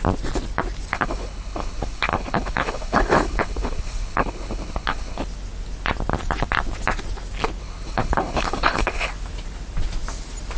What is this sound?
wood balls handling
Medium to small sized wooden balls handled in hands.